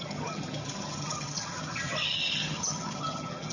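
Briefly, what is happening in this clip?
Chickadee calling.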